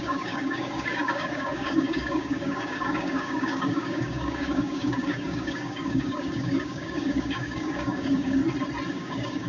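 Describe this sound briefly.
Commercial toilet's chrome flushometer valve running on, water streaming steadily into the bowl without shutting off: a long, never-ending flush. A steady rush of water with faint steady tones in it.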